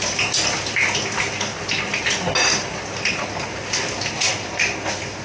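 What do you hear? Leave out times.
Kitchen clatter of a metal spatula and utensils knocking against a frying pan and dishes: scattered short clinks and knocks.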